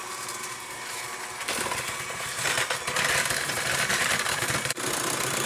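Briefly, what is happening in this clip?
Electric hand mixer running steadily, its beaters churning through thick cake batter.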